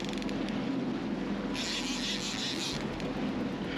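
Outboard motor of a small aluminium boat running under way, with water rushing along the hull, as the boat chases a hooked marlin. A higher hiss rises about two seconds in and lasts about a second.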